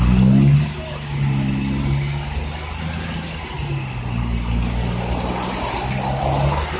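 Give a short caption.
Diesel engine of a loaded six-wheel dump truck running as it pulls slowly along.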